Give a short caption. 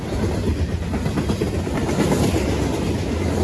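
Freight train's cars rolling past at close range.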